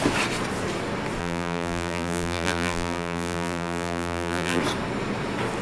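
A large cleaver slicing chilled, firm cooked beef brisket thinly on a wooden chopping block: soft cutting and rubbing, with a few light knocks of the blade on the board.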